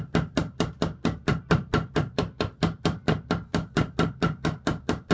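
Ball-peen hammer tapping the steel tang end of a draw knife, a steady run of light metal-on-metal taps, about five a second. The tang's end is being peened over the handle cap, mushroomed so the handle cannot pull off.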